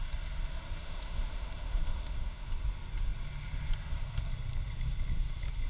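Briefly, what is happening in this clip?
Motorcycle riding at speed: low wind rumble buffeting the microphone over the engine and tyre noise on wet asphalt, with the loudness rising and falling unevenly.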